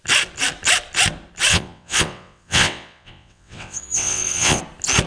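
Cordless drill/driver driving a screw through a plastic furniture glide into a Douglas fir table leg, the screw squealing in the wood. The drill runs in short bursts about two a second, then from about three and a half seconds in in longer runs with a high motor whine.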